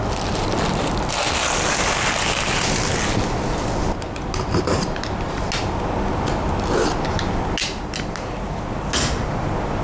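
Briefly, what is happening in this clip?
Clear plastic wrapping crinkling, crackling and tearing as it is pulled off a cardboard product box.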